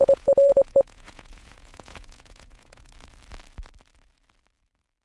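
Morse code beeping, a single mid-pitched tone keyed in dots and dashes, over crackling radio static. The beeping stops about half a second in. The static carries on more quietly and fades out near the end, leaving silence.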